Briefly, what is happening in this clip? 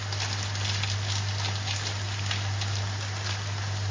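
Chili paste sizzling in a wok over a gas flame.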